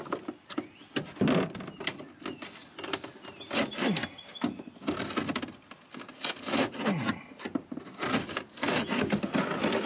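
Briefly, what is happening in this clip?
Utility knife blade cutting and prying along the seam of the transom's L-shaped bottom lip on an aluminum jon boat, working loose a part stuck fast with 3M sealant. Irregular scraping, scratching and sharp knocks.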